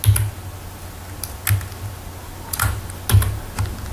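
Computer keyboard keys being pressed: a handful of separate clicks spread over a few seconds, four of them louder than the rest.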